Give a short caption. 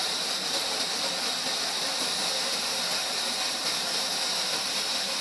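Band sawmill cutting through a large wooden log: a steady, dense, hissing saw noise with a strong high band.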